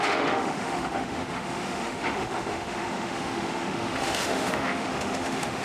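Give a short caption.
Heavy construction equipment tearing down a storm-damaged house: its diesel engine runs steadily while wood cracks and crunches again and again as the structure is broken apart.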